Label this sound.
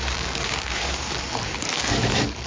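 plastic wrapping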